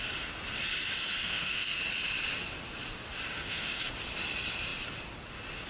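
Skis scraping across firm snow: a hiss that swells and fades several times, as with turns.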